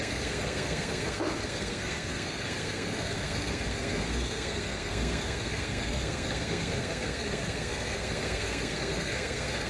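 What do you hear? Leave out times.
Scania P94 tipper truck's diesel engine running steadily while the hydraulic tipper body is lowered.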